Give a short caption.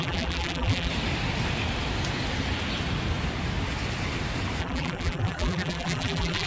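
Steady hiss of street traffic on a wet road.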